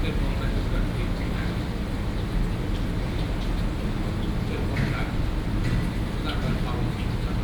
Late at night, traffic sound, Binaural recordings, Sony PCM D100+ Soundman OKM II
Hsinchu City, Taiwan, 21 September